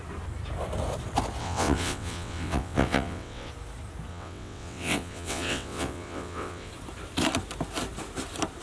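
Kitchen knife cutting a yellow bell pepper on a plastic cutting board: a dozen or so sharp, crisp cuts and knocks in irregular clusters, over a low steady rumble.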